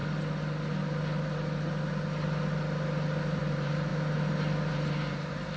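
Steady mechanical hum with a rushing noise from the rail transporter rolling the Soyuz rocket out horizontally, one low tone held throughout.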